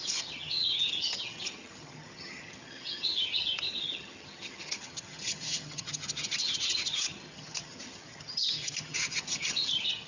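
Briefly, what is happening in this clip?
Close handling sounds of chilli cuttings being planted: scattered sharp clicks and short scratchy rustles as the stems and a wooden stick are pushed through plastic mesh into foam.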